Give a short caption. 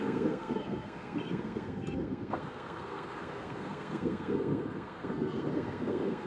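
Kubota M6040SU tractor's four-cylinder diesel engine running steadily under load as it pulls a loaded trailer through deep mud and water.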